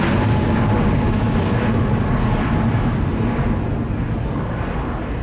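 Airbus A320neo's CFM LEAP-1A turbofan engines at climb power as the jet climbs away after takeoff, a steady rushing roar that fades gradually.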